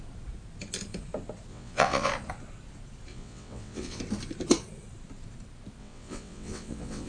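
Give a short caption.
Handling and taking apart a wind-charger controller: scattered clicks, knocks and scrapes of its plastic end cap, screws and aluminium case as the circuit board is slid out.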